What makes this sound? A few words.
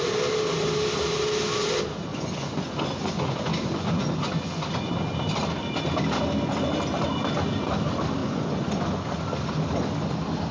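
steam train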